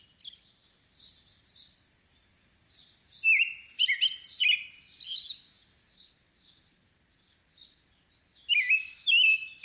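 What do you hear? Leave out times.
American robin singing.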